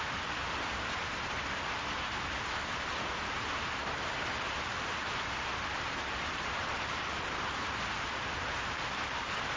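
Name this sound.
rain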